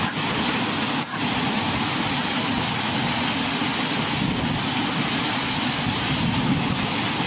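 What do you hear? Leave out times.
Floodwater rushing steadily down a concrete drainage channel, a continuous churning wash of water with a few brief dropouts.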